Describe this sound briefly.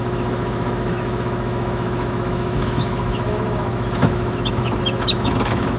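Newly hatched chicks peeping inside an incubator.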